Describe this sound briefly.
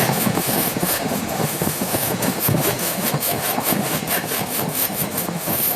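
Wood lathe running while a gouge cuts a spinning wooden cup blank: a continuous rasping scrape of steel on wood.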